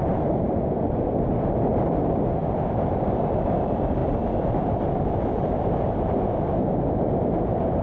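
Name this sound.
train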